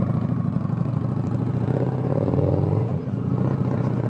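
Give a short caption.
Motorcycle V-twin engine running under way. Its note rises.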